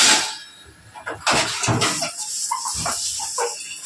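Kitchen tap water running into a steel sink, cut off about half a second in. Then short clinks and clatters of stainless-steel plates being handled at the sink, with a couple of brief high calls near the end.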